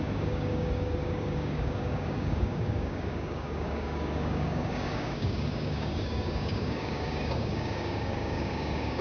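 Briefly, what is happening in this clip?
Steady running noise of factory machinery: a constant low drone under an even mechanical hiss.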